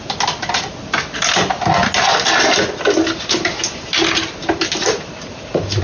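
A spoon scraping and tapping in a plastic yogurt tub, and small jars clinking on a countertop: a scattered run of light clicks and scrapes. A low steady hum starts near the end.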